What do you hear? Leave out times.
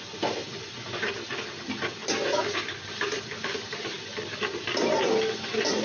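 Metal spoon stirring and scraping against the inside of a large steel cooking pot, with food sizzling as it fries.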